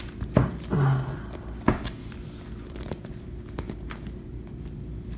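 Plastic pocket pages of a trading-card binder rustling and crinkling as a page is handled and turned, with a few soft ticks and a brief rustle about half a second in.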